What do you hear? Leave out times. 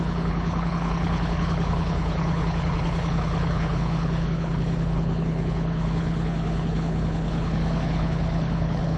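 A riverboat's engine running at a steady cruising speed, a loud continuous drone with a strong low hum, over the rush of churning water from the wake.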